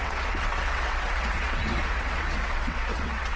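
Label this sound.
applause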